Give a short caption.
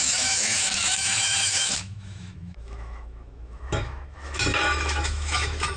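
Cordless drill with a long masonry bit boring holes into a painted concrete block wall.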